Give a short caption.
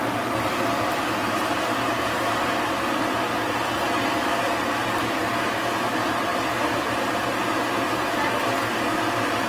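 Steady hiss and hum of gas stove burners running at a kitchen range, with faint sizzling from the pan.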